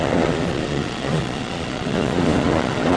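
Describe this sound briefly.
Keikyu electric train running at speed, heard from inside the rear cab: a steady running hum with irregular clicks of the wheels over rail joints and points.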